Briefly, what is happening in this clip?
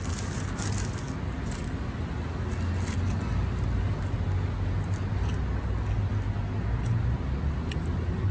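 Steady road traffic rumble.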